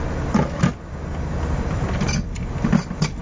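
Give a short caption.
Sharp clicks and knocks from hands fitting a coil-pack wiring harness onto the coil packs.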